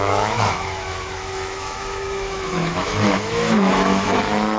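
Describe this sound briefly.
Electric Mini Protos RC helicopter in flight: the motor and rotor whine glides up and down in pitch as it manoeuvres.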